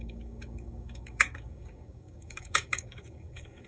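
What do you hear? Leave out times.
Plastic model kit parts clicking and knocking as they are handled and fitted together.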